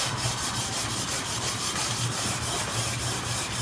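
Plastic cake smoothers rubbing over a sugarpaste-covered cake, a faint run of short scraping strokes as the covering is buffed smooth, over a steady low hum.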